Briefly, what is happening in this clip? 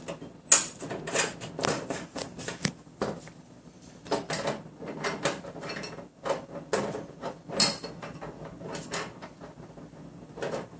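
Irregular metallic clicks, taps and rattles of steel mounting brackets and bolts being handled and fitted against a sheet-metal RF shield enclosure.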